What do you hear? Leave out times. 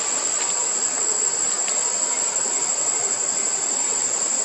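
Insects in the forest shrilling steadily at one high pitch, unbroken throughout.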